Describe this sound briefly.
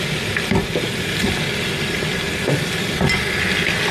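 Sizzling in a pot of sautéing onion, garlic and ginger as raw chicken feet are added by hand, a steady sizzle broken by about eight scattered sharp knocks as the pieces go in.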